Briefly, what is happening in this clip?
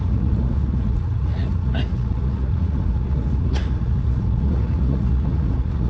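Steady low wind and road rumble on a bike-mounted action camera's microphone while road cycling uphill.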